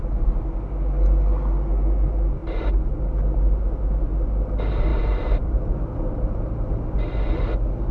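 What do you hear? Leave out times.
Car driving heard from inside the cabin.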